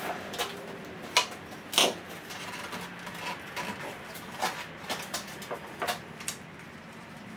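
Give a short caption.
Irregular clicks, taps and knocks of a hard plastic dashboard crash pad being handled and turned over on a workbench.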